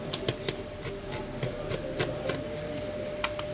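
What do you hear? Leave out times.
Small screws being backed out of a Samsung Galaxy Core Prime's plastic rear housing with a precision screwdriver: scattered light, irregular clicks and ticks of the bit and screws, over a steady faint hum.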